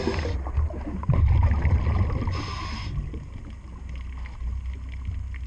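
A diver breathing underwater through a regulator, heard on the camera's microphone: two short inhalation hisses, and low rumbling bursts of exhaled bubbles between them.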